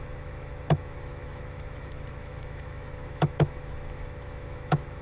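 Computer mouse clicking: five sharp clicks, two of them in quick succession about three and a half seconds in, over a steady low background hum.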